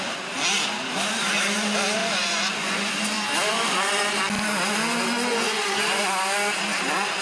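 Several motocross motorcycles racing together. Their engines rev up and ease off in overlapping rising and falling whines.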